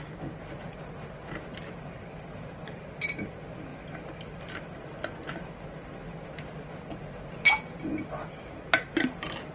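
Ceramic tea mugs and a spoon clinking: scattered light taps, one sharper ringing clink about three-quarters of the way through, and a quick run of clinks near the end.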